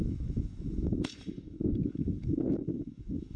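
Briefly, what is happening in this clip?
Footsteps pushing through leafy soybean plants, an uneven rustling and thudding that goes on throughout.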